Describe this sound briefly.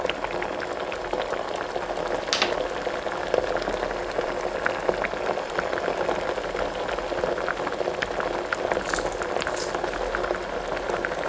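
Food bubbling and sizzling as it cooks, growing steadily louder, with small pops and crackles throughout.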